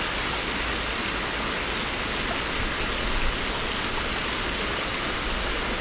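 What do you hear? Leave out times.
Awosting Falls waterfall.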